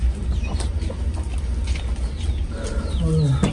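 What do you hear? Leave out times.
Domestic chickens clucking, with scattered short high chirps over a steady low rumble.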